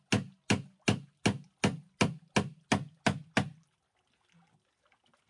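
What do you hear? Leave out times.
Hammer nailing wooden roof planks onto a pigeon nest box.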